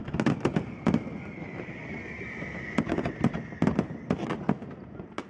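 Aerial fireworks display: a rapid, irregular run of sharp bangs and crackling bursts from many shells, after a brief lull at the start and thickening into a denser barrage near the end.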